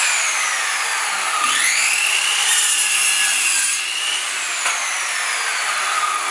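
GALAX PRO 185 mm circular saw (1200 W, 24-tooth blade) spinning up with a rising whine, then cutting across a wooden plank, its pitch dropping and wavering under load. From about four and a half seconds in, the whine falls steadily as the blade coasts down after the cut.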